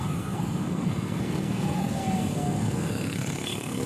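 Many motor scooter engines running together at low speed, with a siren giving a few quick rising whoops and then one long, slowly falling wail.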